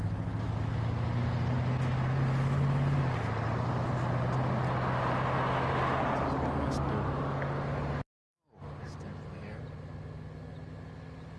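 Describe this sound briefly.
A motor vehicle's engine running with a steady low hum whose pitch steps up and down a couple of times.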